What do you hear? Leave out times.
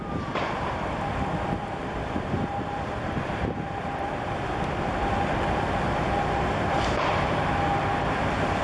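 Container ship MAERSK DANUBE passing close by.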